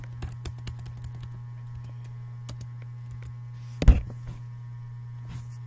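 Computer keyboard typing: quick key clicks, with a single loud thump about three and a half seconds in, over a steady low hum.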